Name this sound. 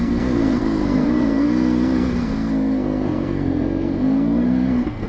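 dirt bike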